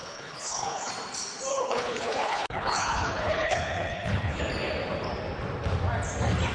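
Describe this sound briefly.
Basketball game in a large echoing sports hall: players and the bench shouting.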